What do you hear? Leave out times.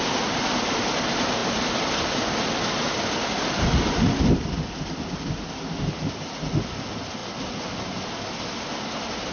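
Heavy rain pouring down, a steady loud hiss.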